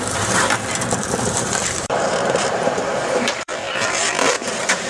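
Skateboard wheels rolling on rough concrete, broken by several sharp clacks of the board popping and landing, the loudest about four and a half seconds in.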